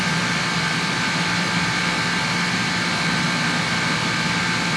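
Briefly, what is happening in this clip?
Steady room hum and hiss, unchanging, with a low hum and a few faint high whining tones over it.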